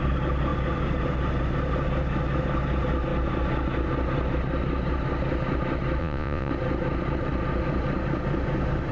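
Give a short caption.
Car ferry's engines and propellers running with a steady, many-toned drone as the ship manoeuvres alongside the quay to berth.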